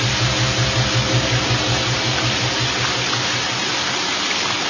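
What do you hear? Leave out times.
Coin-minting machinery running: a steady mechanical drone with a fast low rattle and hum under a wide hiss, changing character at cuts between machines.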